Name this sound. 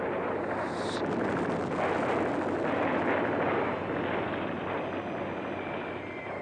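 explosions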